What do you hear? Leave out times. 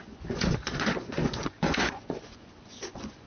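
Irwin quick-release bar clamps being released and lifted off glued wooden segments: irregular clicks, clacks and scrapes of plastic and steel, with the wooden pieces set down on cardboard.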